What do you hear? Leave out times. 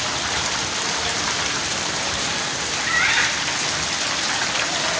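Heavy rain falling steadily on a concrete rooftop.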